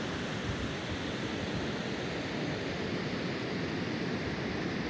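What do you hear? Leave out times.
Steady hiss of sea surf washing over a rocky shore at low tide.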